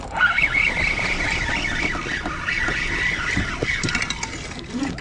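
Fishing reel cranked steadily while reeling in a hooked fish, a high, even whine that fades about three and a half seconds in, followed by a few light knocks.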